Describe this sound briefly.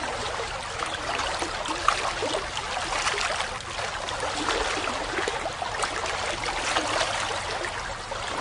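Steady sound of running water, an even rushing hiss with fine crackle throughout.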